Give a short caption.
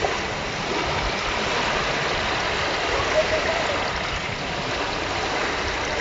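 Small sea waves lapping and washing up over a shelly, pebbly beach at the water's edge: a steady hiss of surf that swells and eases gently.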